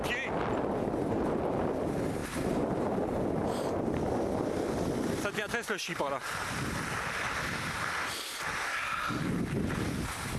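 Loud wind buffeting the microphone of a camera carried by a skier going downhill, with the hiss of skis sliding over packed snow, more noticeable in the second half.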